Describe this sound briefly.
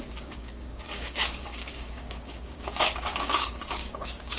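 Irregular rustling, taps and sharp clicks of paper and small objects being handled, over a faint steady low hum.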